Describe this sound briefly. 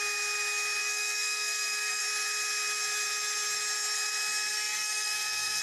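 Handheld electric trim router running at speed while cutting a groove along a laminated board; one steady high whine.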